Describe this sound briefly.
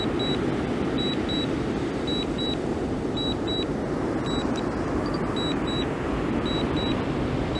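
DJI Mini 2 remote controller sounding its Return-to-Home alert.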